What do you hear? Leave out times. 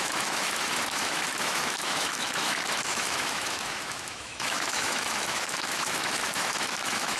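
Steady rain: a hiss full of small drop ticks.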